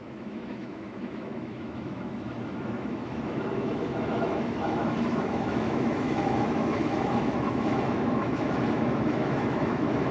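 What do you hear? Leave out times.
Double-deck electric passenger train rolling across a stone arched viaduct.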